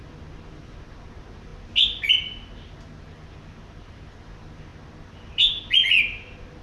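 Red-whiskered bulbul singing two short phrases a few seconds apart, each two or three quick notes falling in pitch.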